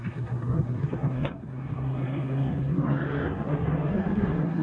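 Motor scooter's small engine running steadily, its pitch rising and falling from about three seconds in.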